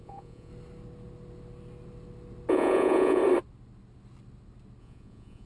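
Amateur two-way radio speaker between transmissions on a storm-spotter net: a short beep just after the start, then almost a second of loud static hiss about two and a half seconds in, cutting off suddenly, the squelch tail of a transmission dropping.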